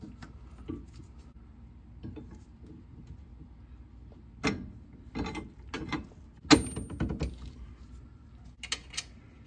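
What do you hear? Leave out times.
Scattered metallic clinks and knocks from hand tools and steel suspension parts being handled on a car's rear leaf spring and U-bolt mounting.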